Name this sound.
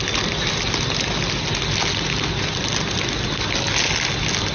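plastic wrapper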